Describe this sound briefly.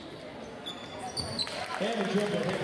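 Basketball game on a hardwood gym floor: a ball bouncing and short, high sneaker squeaks.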